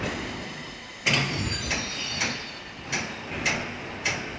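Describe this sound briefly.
London Underground train running, heard from inside the carriage.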